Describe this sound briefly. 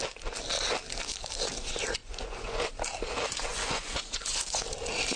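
Close-miked biting and chewing of white freezer frost, a dense run of crisp crackling crunches that goes on without a break.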